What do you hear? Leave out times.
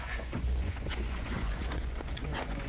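A steady rumble under the bridge deck.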